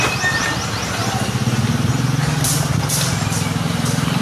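An engine running steadily at a distance, a low pulsing hum that swells about one and a half seconds in. Short rising chirps sound high up in the first second.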